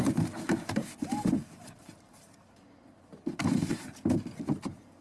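Border Collie puppies' paws scrabbling and knocking on a hollow plastic toddler slide, in two bursts of clatter: one at the start and one about three and a half seconds in.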